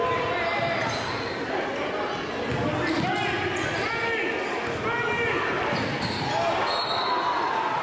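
Basketball dribbled on a gym's hardwood floor, with several short sneaker squeaks about halfway through, over the chatter of a gym crowd.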